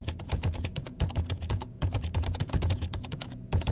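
Rapid typing on a keyboard, about ten keystrokes a second with short breaks near the middle and near the end, over a low hum.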